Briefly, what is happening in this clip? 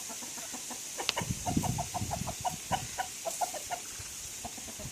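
A flock of chickens clucking, in two runs of short, quickly repeated notes.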